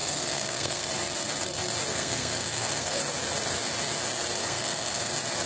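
Robotic welding torch holding a continuous electric arc on a steel plate: a steady, dense crackling hiss that does not pause.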